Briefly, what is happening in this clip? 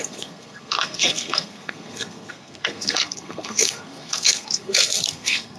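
Footsteps crunching on dry leaves and twigs, a string of irregular sharp crackles.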